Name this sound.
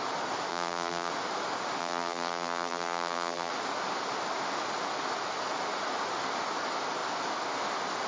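rain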